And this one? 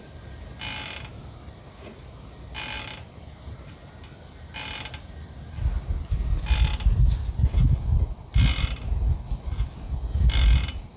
Sound effects > Objects / House appliances
Squeaky rocking chair
The sound is of a rocking chair out on the back patio.
chair, repetitive, rocking, sitting, squeak, wooden